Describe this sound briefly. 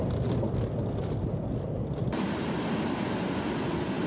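Low rumble of a car driving, heard from inside the cabin.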